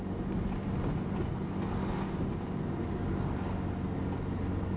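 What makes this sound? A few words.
car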